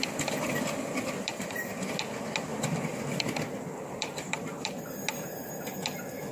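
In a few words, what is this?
model train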